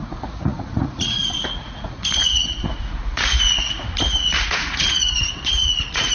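Fireworks going off: a few sharp pops, then from about a second in a quick run of whistling fireworks, each one a sharp crack and a short whistle falling in pitch, one every half second or so.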